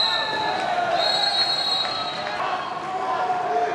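A referee's whistle blown twice, a short blast at the start and a longer one of about a second and a half, over a crowd's shouting voices.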